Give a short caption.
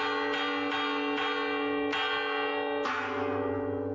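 Church bell struck by its clapper, pulled by hand on a rope.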